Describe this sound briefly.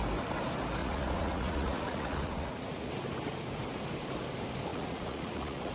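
Mountain stream rushing over boulders and small cascades.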